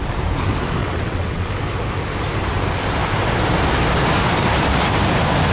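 Ocean surf washing on a shore, a steady rushing that builds louder over the last few seconds as a wave comes in.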